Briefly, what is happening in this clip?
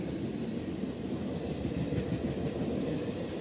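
A regional passenger train.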